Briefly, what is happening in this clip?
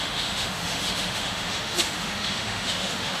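Outdoor ambience: many small birds chirping, with short high calls scattered throughout, over a steady low background rumble.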